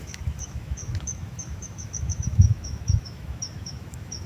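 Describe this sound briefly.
A small bird calling a long run of short, high chirps that drift slowly lower in pitch and become sparser later on. Underneath is a low rumble.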